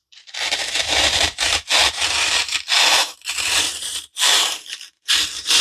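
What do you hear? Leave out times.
A garden foam block being cut: a dry, staticky rasp made of rapid crackling strokes, in three long spells with brief pauses and softer scraping between them.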